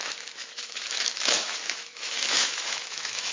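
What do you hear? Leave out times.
A plastic grocery bag crinkling and rustling in irregular bursts as it is handled and pulled open.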